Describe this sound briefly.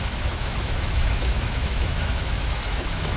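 Steady rain falling on hard surfaces during a spring thunderstorm, an even hiss without a break.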